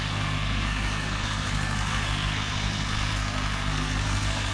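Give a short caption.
Nuffield 460 tractor engine running steadily as the tractor moves about.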